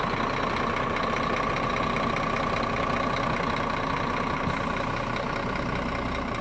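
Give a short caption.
Scania P410 tractor unit's diesel engine idling steadily.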